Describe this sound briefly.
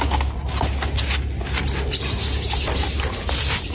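Two dogs, a Rottweiler and a Doberman, gnawing on a shared wooden stick: scattered crunches and clicks of teeth on wood.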